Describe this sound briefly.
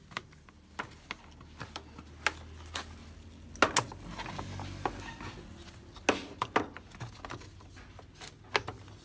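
Scattered sharp plastic clicks and knocks from a washing machine's control panel being screwed together and handled as it is fitted back on.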